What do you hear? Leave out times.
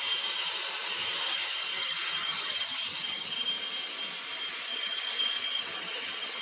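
A hose-fed plumbing torch burning steadily with a loud hiss and a thin, steady high whistle as it heats a copper fitting for soldering.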